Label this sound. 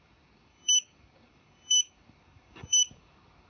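camera beeper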